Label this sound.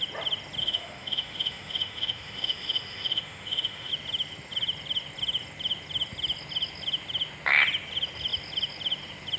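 insects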